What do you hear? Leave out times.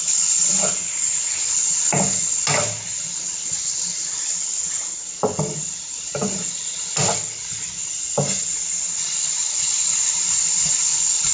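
Broccoli sizzling in oil in a frying pan while a wooden spatula stirs and breaks it up. Irregular sharp knocks of the spatula against the pan sound over a steady sizzle.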